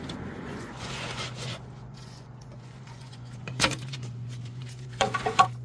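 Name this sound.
saw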